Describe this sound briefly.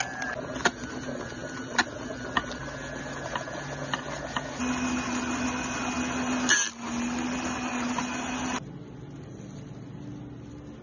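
Spindle milkshake mixer running, its spindle churning ice cream in a steel cup, with scattered sharp knocks.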